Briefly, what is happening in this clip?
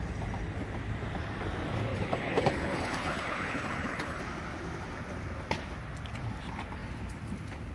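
Street traffic.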